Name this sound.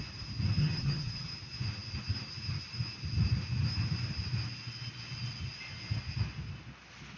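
bell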